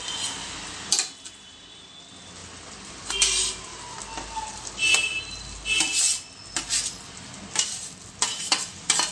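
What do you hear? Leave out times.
A spoon and plate clinking, knocking and scraping against the rim of an aluminium pressure cooker as cooked rice is spooned and tipped into it, the sharp clinks coming in irregular clusters.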